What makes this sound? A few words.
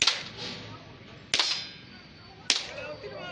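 airsoft pistol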